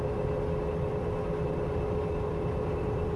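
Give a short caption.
Heard from inside a New Flyer C40LF natural-gas transit bus cruising at freeway speed: the rear axle's gears give a steady whine (the axle 'singing') over the engine and road rumble. The pitch holds level, a sign of a constant road speed.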